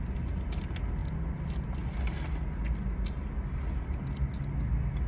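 A person biting and chewing a foil-wrapped burrito: scattered small mouth clicks and crinkles of the foil, over a low steady rumble.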